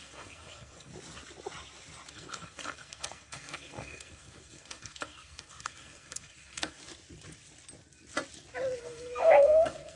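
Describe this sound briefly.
Pack of hunting hounds working through grass and corn stubble: faint rustling and small clicks of movement for most of it.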